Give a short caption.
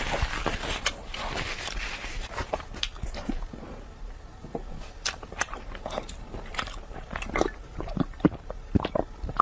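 Close-miked eating sounds.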